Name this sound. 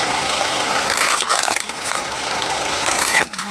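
plastic crushing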